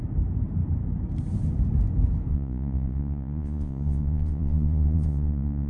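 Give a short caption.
Low, steady rumble of a car being driven on city streets: road and engine noise.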